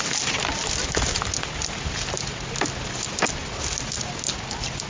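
A cast net being handled and shaken to free the catch: the mesh rustles, with irregular sharp clicks and crackles.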